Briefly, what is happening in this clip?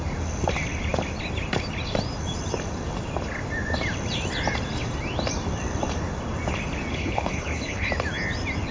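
Outdoor ambience of small birds chirping on and off over a steady low hiss.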